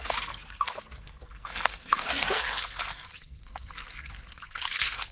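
Shallow muddy water sloshing and splashing in uneven bursts, as it is stirred by hand while searching for fish in the mud.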